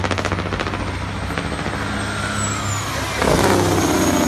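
Semi truck's engine brake (Jake brake) chattering as the truck comes down the track. The sound is loudest from about three and a half seconds in as the truck passes, its pitch dropping as it goes by.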